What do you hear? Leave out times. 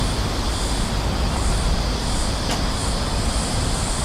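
Cicadas singing as a steady high buzz.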